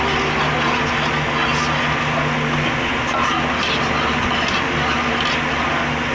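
Thin plastic ice candy bags crinkling in short, scattered rustles as they are twisted and knotted shut by hand, over a steady low hum.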